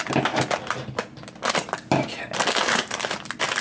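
Foil blind bag crinkling and crackling in uneven bursts as hands work it open.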